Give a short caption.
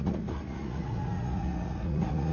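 Engine of a roughly 1000-horsepower Nissan March race car heard from inside the cabin, revving hard and falling back repeatedly as it is driven at speed. The pitch climbs several times, each climb ending in a sudden drop.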